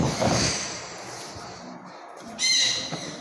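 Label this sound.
tin box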